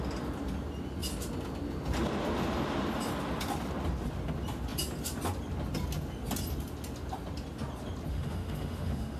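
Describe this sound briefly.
Ship-to-shore container crane heard from inside the operator's cab as the trolley carries the spreader out over the ship and lowers it into a container cell.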